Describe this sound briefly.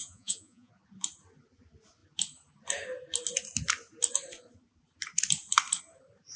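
Computer mouse and keyboard clicking irregularly as the design is edited: scattered sharp clicks, some in quick clusters.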